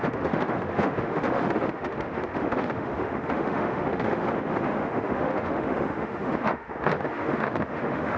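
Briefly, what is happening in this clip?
Wind buffeting the microphone of a helmet camera on a moving road bicycle: a steady rushing noise that swells and eases in gusts.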